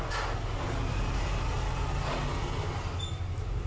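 Steady low background hum with two brief soft swishes, about a third of a second in and a little over two seconds in.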